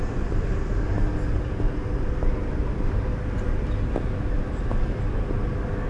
candelabrum, trg leona štuklja, maribor - light projector
4 April 2014, 23:40